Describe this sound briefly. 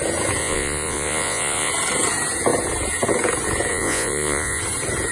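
Electric hand mixer running steadily, its metal beaters churning thick brownie batter, with a few brief knocks along the way.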